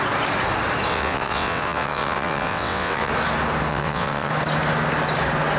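Outdoor ambience: faint bird chirps over a steady background hiss, with a low steady hum coming in about halfway through.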